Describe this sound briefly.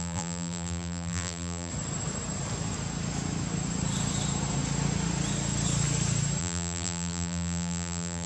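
Steady high-pitched insect drone over a low rumble, with a few brief clicks scattered through.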